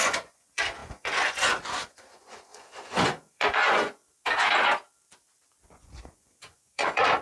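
Wood fire and glowing coals in a braai being poked and raked, in about six short scraping bursts.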